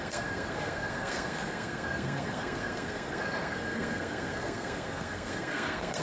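Steady playing-hall ambience with a faint high-pitched tone running throughout. Scattered sharp clicks of wooden chess pieces and clock buttons are heard, with a louder knock of a piece being moved near the end.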